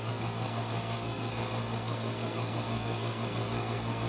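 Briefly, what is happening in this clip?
VEVOR oil-free air compressor running steadily as it pumps up its tank, past 30 psi on the way up: a steady, even hum, rather quiet for an air compressor.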